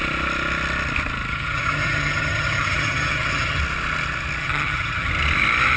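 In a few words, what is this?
motorcycle engine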